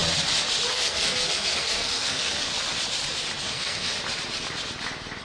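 Audience applauding, the clapping fading steadily away.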